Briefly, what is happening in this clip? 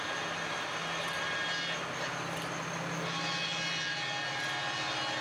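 SunRail commuter train behind an MP32PH-Q diesel locomotive approaching and sounding its horn in two long blasts with a short break between them. The horn's pitch drops as the train passes, and the rumble and wheel clatter of the passing cars follow.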